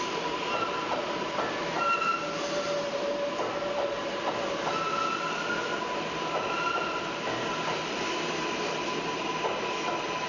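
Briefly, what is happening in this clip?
New York City Subway R142A train with Bombardier MITRAC propulsion pulling out of the station and passing close by: a steady rumble of wheels on rail under a constant whine, with wheel clicks over rail joints.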